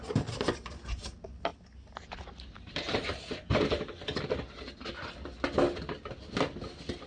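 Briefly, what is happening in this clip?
Cardboard box being opened by hand: irregular taps, knocks and scrapes of the box flaps and packaging.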